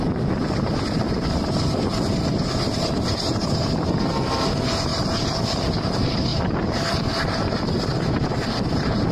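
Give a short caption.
Train running along the line, a steady loud rush of wheel and rail noise with wind buffeting the microphone.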